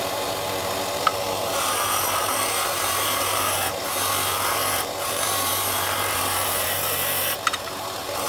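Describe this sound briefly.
Disc sander running with a steady low hum while a dark-wood ring with a brass centre is pressed against the abrasive disc.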